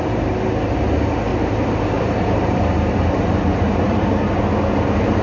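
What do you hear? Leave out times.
Caterpillar 279C compact track loader's diesel engine running.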